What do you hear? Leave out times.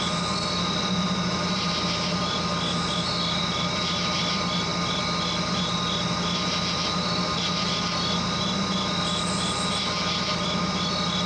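Night insects calling: trains of rapid, high ticking pulses.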